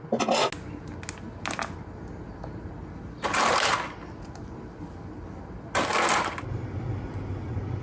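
A metal spoon clicking lightly against a baking dish a few times while cherries are spooned onto the batter, followed by two louder noises about half a second each, around three and a half and six seconds in.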